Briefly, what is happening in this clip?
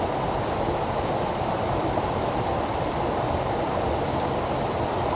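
Mountain stream rushing over boulders in small cascades.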